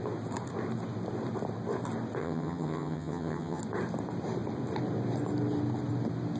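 Caucasian Ovcharka puppy gnawing on a pizzle (dried bully stick): faint, irregular wet chewing clicks and small crunches.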